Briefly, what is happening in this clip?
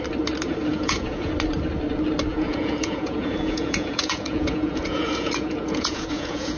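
Small motorized display turntable running with a steady low hum, with scattered light clicks and ticks.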